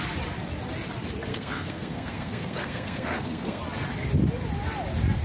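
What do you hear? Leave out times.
Dogs play-fighting on leashes.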